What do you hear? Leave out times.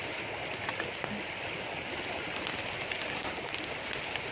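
Wood campfire crackling, with irregular sharp pops and snaps.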